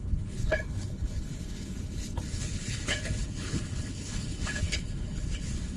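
Two cats eating canned wet food and dry kibble from a shallow dish, chewing, with a few sharp clinks of the dish being knocked, the loudest about half a second in.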